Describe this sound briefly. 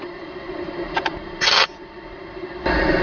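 MIG welder tacking a steel patch panel.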